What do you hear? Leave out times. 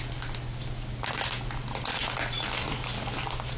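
Plastic deli-meat packaging crinkling and rustling, with light clicks of metal tongs, as turkey slices are pulled out.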